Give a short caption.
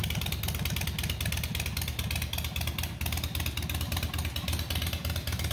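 Harley-Davidson Dyna Low Rider's air-cooled Twin Cam 103 V-twin idling steadily.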